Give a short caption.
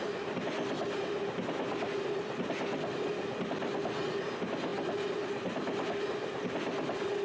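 Freight train of open-top coal cars rolling past: a steady rumble of steel wheels on rail, with a rhythmic clickety-clack as the wheel sets cross rail joints. A steady ringing tone runs above it.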